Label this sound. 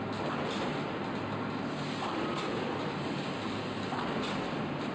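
cutting line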